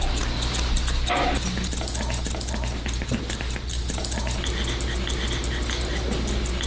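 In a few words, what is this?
scissors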